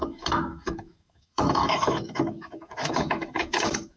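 Electrode drawer of a Yellow Heat oil burner being pushed back into its metal housing by hand: irregular metallic scraping and clicking in several bursts, with a short pause about a second in.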